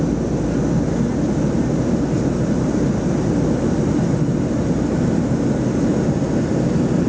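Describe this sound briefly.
Steady airliner cabin noise from a passenger seat: the even rumble of the engines and rushing air, unchanging throughout.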